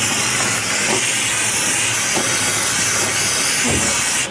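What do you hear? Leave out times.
Aerosol can of brake cleaner spraying onto a rusted wheel hub: a steady hiss in long bursts, broken by four short pauses.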